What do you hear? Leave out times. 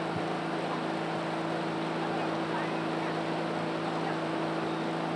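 A steady, unchanging low hum over a constant background hiss.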